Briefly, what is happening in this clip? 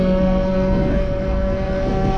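B-Spec race car's engine at sustained full throttle, recorded onboard, its pitch climbing slowly through a long pull. The engines of other cars running close behind are heard too, with steady wind and road noise.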